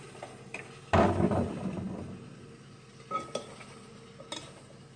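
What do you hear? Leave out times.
Salad being tossed in a glass bowl with a utensil: scattered knocks and clinks of the utensil against the glass.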